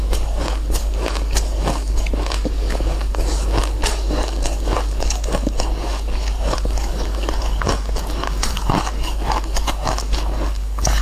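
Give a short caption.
A block of frozen ice being bitten and chewed close to a clip-on microphone: irregular sharp crunches and crackles as the ice breaks between the teeth.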